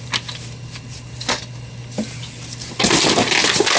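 Comic books and cardboard being handled in a shipping box: a few light taps, then a loud burst of rustling and shuffling about three seconds in. A steady low hum runs underneath.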